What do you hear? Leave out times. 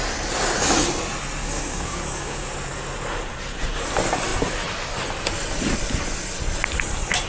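Hose-fed steam iron pressing kurta seams, giving off short bursts of steam hiss.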